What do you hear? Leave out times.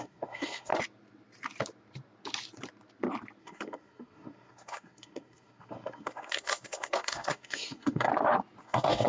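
Clear plastic shrink wrap being torn and crinkled off a sealed Panini Court Kings hobby box of trading cards, in irregular crackling bursts.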